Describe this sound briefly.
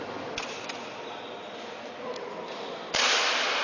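Air rifles firing: a series of sharp cracks.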